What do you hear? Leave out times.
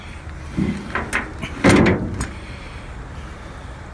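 Hard knocks and scraping clatter of things being shifted about in a truck bed next to a push lawn mower.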